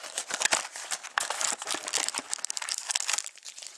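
Irregular crinkling and rustling of plastic wrapping and packaging as a box of hockey trading cards is opened and its packs are handled and taken out.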